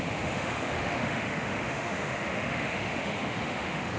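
Steady rushing roar of a large waterfall, with wind on the microphone.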